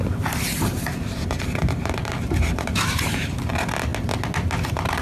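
Paper rustling and light scratching as a picture book's pages are handled and a cat paws at them: irregular soft clicks and scrapes, coming thicker in the second half.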